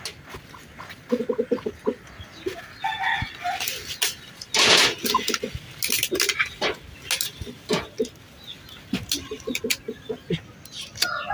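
Domestic chickens clucking in short bursts, with a longer drawn-out call about eleven seconds in, among scattered sharp clinks and knocks, the loudest about four and a half seconds in.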